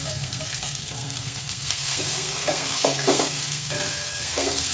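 Rice, vegetables and nuts sizzling in ghee and oil in a steel kadai, with a metal spatula scraping and stirring against the pan in a run of strokes from about halfway through.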